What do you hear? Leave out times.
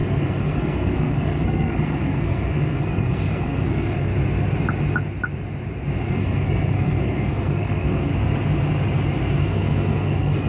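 Steady drone of an ATR 72-600's twin turboprop engines and propellers, heard inside the cockpit on final approach.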